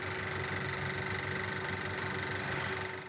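Bauer 35 mm cinema film projector running: the steady, fast, even clatter of its intermittent mechanism and sprockets over a motor hum. The sound fades out at the end.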